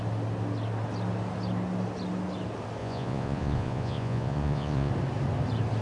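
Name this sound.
osprey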